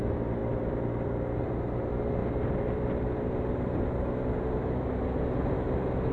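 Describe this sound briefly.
Motor scooter's engine running hard at speed.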